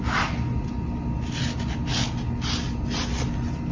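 A few faint, brief scratchy rustles from a plastic wood-graining rocker tool being handled and worked over a wet-painted wooden strip, against a quiet room.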